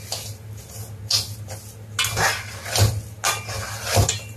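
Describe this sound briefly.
A metal utensil scraping and knocking against a stainless steel pot while stirring thick chocolate cookie dough, in irregular scrapes and sharp clicks.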